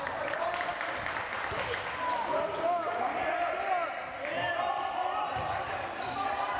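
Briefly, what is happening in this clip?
Basketball game in a school gymnasium: a ball dribbling on the hardwood floor with players' and spectators' voices calling out, echoing in the hall.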